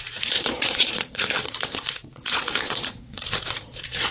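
Foil wrapper of a trading-card pack being torn open and crinkled by hand, an irregular run of crackles and rustles with short pauses.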